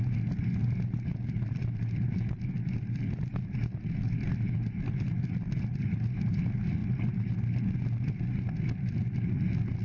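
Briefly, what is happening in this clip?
Steady low rumble of wind buffeting the camera microphone, together with the mountain bike's tyres rolling fast over a gravel track.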